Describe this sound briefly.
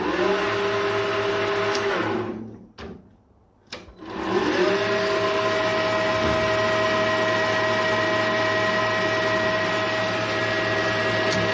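Boxford 280T lathe's motor, run from a variable-frequency drive, spinning the spindle and gears with a steady whine.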